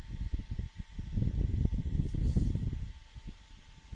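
Low, uneven rumbling and crackling noise, loudest in the middle and dying down near the end, with a faint steady tone above it.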